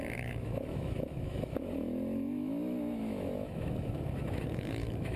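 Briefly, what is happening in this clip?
Kawasaki KX450F motocross bike's single-cylinder four-stroke engine running hard. Its revs climb and drop over and over as the throttle is opened and shut.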